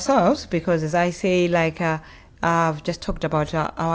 The DA's Office, Binga, Zimbabwe - There's a purpose for me being here...
Mrs. Lydia Banda Ndeti, the District Administrator for Binga, gives us detailed insights in to the daily lives and situations of the rural women in this remote part of the country. As a widow and single mother, she compassionately feels for the women and girls in her district and encourage women to support each other.